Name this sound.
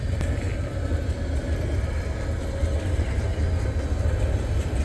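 freight train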